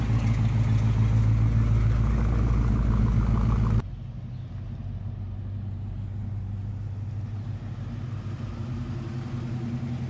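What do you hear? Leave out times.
Engines of classic Mopar cars driving slowly past, a loud, steady low engine note with some revving. The sound changes abruptly a few times as one car gives way to the next.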